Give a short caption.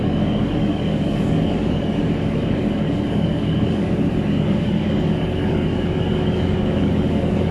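Fendt 924 Vario tractor's six-cylinder turbodiesel running steadily under load, heard from inside the cab, while the tractor pulls a Vogel & Noot Terra Dig XS subsoiler. A deep, even drone carries through with a thin, steady high whine above it.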